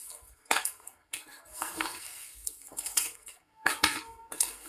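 Metal spoon stirring and scraping in an aluminium pot of chopped chicken and herbs: a string of irregular clinks and scrapes against the pot.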